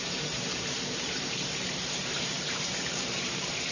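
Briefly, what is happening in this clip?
Bathtub tap turned on.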